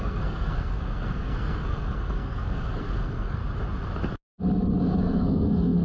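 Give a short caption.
Motorcycle riding along a road at speed: engine and road rumble under steady wind noise on the microphone.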